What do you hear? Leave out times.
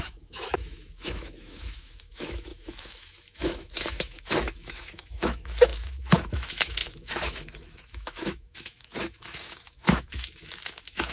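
Hands squeezing, stretching and kneading soft slime.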